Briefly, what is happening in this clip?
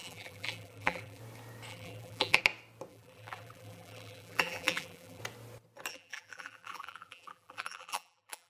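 Scattered small metal clinks, taps and scrapes of tiny utensils against a miniature aluminium pot and its lid.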